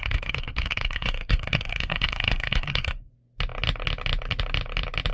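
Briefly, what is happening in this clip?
Typing on a Boyi K104 Pro full-size mechanical keyboard with Boyi Jadeite Green switches and dye-sub PBT Cherry-profile keycaps, close-miked.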